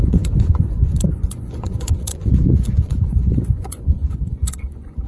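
Socket driver with a hex bit tightening a saw-handle screw, giving scattered sharp metal clicks and rattles over a low rumble.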